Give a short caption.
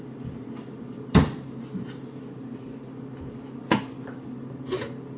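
Kitchen handling sounds over a steady low hum.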